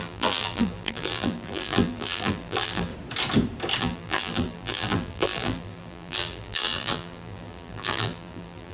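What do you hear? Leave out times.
Hand ratchet wrench clicking in quick repeated strokes as the nuts of a strut tower brace are run down onto the strut tower studs.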